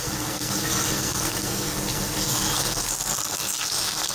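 Batter-coated banana fritters sizzling steadily in hot deep-frying oil, the sizzle swelling a little about halfway through, with a few light clicks as a spatula turns them over in the pan.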